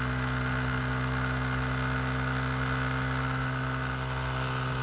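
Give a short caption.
Honda Grom's 125 cc single-cylinder engine running at a steady cruise, with wind rush over the microphone.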